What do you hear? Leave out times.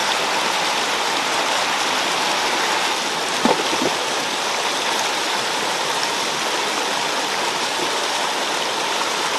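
Shallow stream rushing and splashing over rocks in a steady, loud flow, with a few brief knocks.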